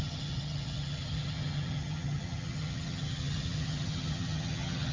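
Hot rod's engine running with a steady, deep exhaust rumble as the car rolls slowly past, getting a little louder toward the end.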